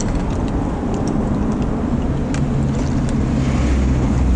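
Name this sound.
river water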